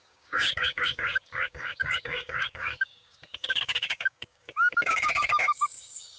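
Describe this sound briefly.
Dry, rattling, frog-like calls of wetland animals in several bursts of rapid pulses, with short pauses between them.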